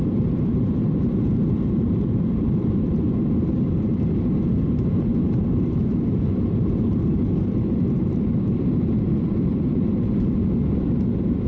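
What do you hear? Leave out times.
Steady low rumble inside the cabin of a Boeing 737-800 taxiing, its CFM56-7B engines turning at taxi power.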